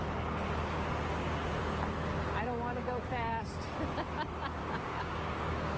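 Single-cylinder engine of a 2015 Honda Forza 300 scooter running at a steady cruise, with a steady low hum under wind and road noise on a helmet microphone. A few words are spoken about two and a half seconds in.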